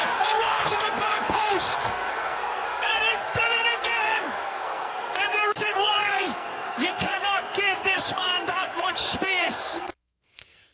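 Football match commentary with stadium crowd noise: a commentator calling the play over a steady crowd din. It cuts off suddenly about a second before the end.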